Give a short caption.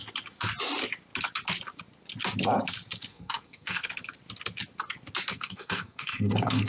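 Typing on a computer keyboard: quick, irregular keystrokes in short runs.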